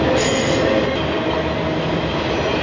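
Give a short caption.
Autorack freight cars rolling past at speed: steel wheels rumbling and clicking over the rail joints, with faint thin wheel squeal.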